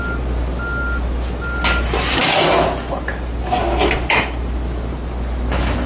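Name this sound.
fork parts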